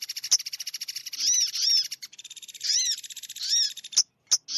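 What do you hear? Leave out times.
Bird-lure recording of a Sunda pygmy woodpecker and an olive-backed sunbird calling.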